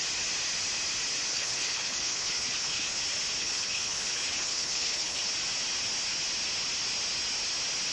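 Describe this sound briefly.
Plasma cutter torch cutting through steel plate: a loud, steady, high-pitched hiss from the arc that carries on unbroken.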